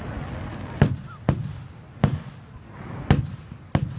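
Aerial fireworks shells bursting overhead: five sharp bangs at uneven intervals, each trailing off in a low rumble.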